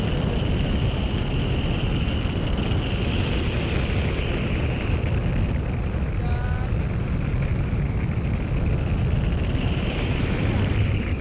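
Wind rushing past a hang glider in flight and buffeting the wing-mounted camera's microphone: a steady low rumble with a higher hiss that swells and fades a little. A brief short tone comes about six seconds in.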